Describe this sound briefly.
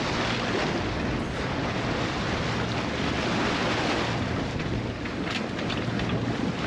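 Steady wind on the microphone over the rush of sea water along the hull of a sailboat under way.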